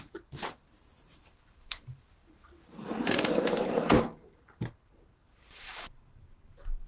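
Large under-bed storage drawer of a white IKEA NORDLI bed frame sliding shut on its runners about three seconds in, ending in a sharp knock as it closes. A few faint light taps come before it.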